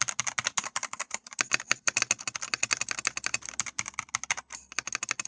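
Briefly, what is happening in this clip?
Fast, continuous typing on an Epomaker TH80-X 75% gasket-mounted mechanical keyboard.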